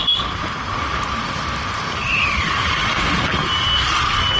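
Street traffic heard from a moving scooter: a steady hum of engines and road noise. A brief sharp sound comes just after the start, and a few short high beeps come in the last second or so.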